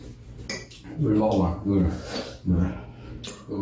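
Metal spoon and chopsticks clinking and scraping against bowls and a large metal tray while eating, with a person's voice in between the clinks.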